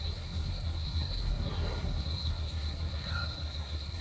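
Campfire burning with a low rumble of flames and a few faint crackles, under a steady high tone.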